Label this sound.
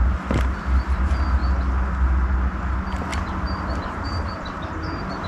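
bird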